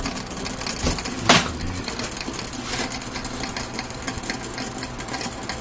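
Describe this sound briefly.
Steam distillation apparatus running: a steady, fast mechanical rattle.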